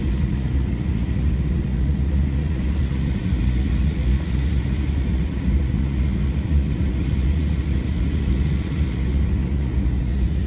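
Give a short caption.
Airbus A320-200 cabin noise on approach: a steady low rumble of engines and airflow through the fuselage, with a few faint steady tones above it.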